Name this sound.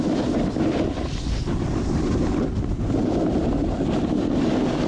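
wind noise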